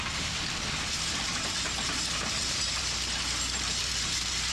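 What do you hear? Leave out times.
Steel chain harrow links rattling and clattering continuously as they drag over tilled soil, heard close up, with the John Deere 4020 tractor's engine running steadily underneath.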